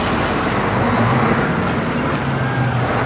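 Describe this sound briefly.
Street traffic noise.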